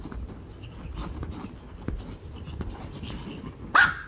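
A Pomeranian pawing at a leather couch cushion, with light scratching and clicking, then one sharp, loud bark right at the end.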